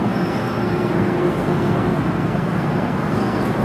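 Steady low rumble of an underground metro platform, with a faint humming tone running through it.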